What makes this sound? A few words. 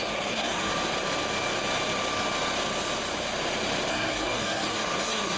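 helicopter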